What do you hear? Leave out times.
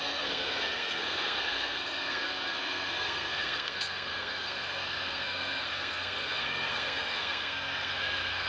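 John Deere 8360RT tracked tractor's six-cylinder diesel engine running under heavy load while pulling an eight-furrow reversible plough, with steady track and running noise.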